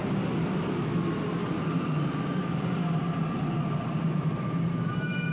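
Santiago Metro NS93 electric train running on the track, a continuous steady rumble with a low hum. About five seconds in, several high steady whining tones come in, part of the train's characteristic traction or braking sound.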